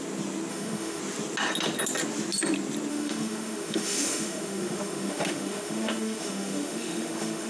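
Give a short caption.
Small metal engine parts being handled and fitted into a motorcycle's aluminium crankcase half: scattered light clinks and taps.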